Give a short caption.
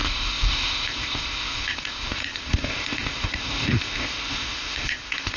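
Rain falling steadily, with irregular sharp taps of raindrops hitting the camera over a low rumble.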